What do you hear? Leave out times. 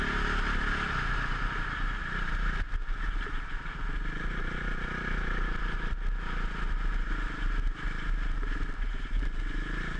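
Off-road motorcycle engine running under throttle along a rough dirt track, with the bike clattering over ruts and wind rumbling on a helmet-mounted camera.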